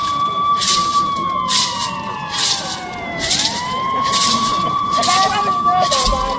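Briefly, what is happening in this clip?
Vehicle siren sounding a slow wail.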